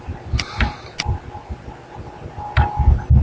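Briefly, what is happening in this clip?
Scattered computer mouse-button clicks.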